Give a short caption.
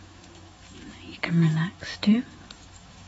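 A woman's soft, close-miked voice.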